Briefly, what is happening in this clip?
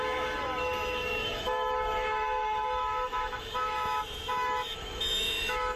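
Several car horns honking at once in long, overlapping blasts that stop and start again and again, from a celebrating car convoy.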